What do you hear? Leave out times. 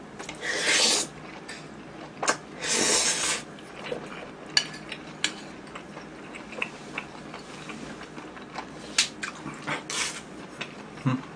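A plastic spoon scraping and clicking against a metal griddle pan, with ramen noodles being slurped and chewed in between.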